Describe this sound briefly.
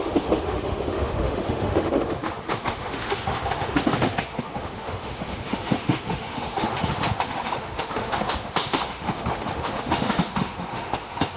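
Train running along the track, with a steady rumble and repeated wheel clatter over rail joints.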